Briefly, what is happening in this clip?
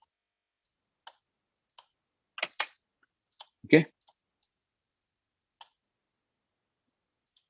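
Computer mouse clicking now and then, a dozen or so short, light clicks.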